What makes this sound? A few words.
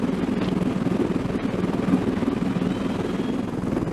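helicopter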